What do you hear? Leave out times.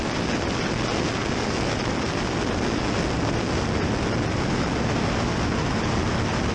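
Wind rushing in at the open door of a small single-engine high-wing plane in flight, buffeting the microphone, over the steady drone of the plane's engine.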